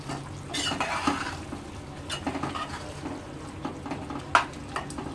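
A metal spoon stirring chicken pieces into a thick masala in a metal pot, with scattered scrapes and light knocks of the spoon on the pot and one sharper knock late on.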